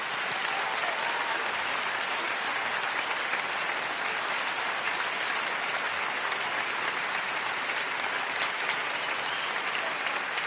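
Canned crowd applause: many hands clapping, dense and steady.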